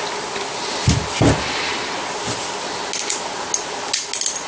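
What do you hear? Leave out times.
Screws on the front plate of a Biax scraper's metal housing being tightened with a small hand driver: irregular metallic clicks and clinks.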